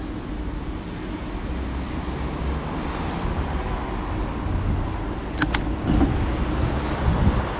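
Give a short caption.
Wind and road rumble on an action camera riding along a road, with motor traffic around it; the noise slowly grows louder.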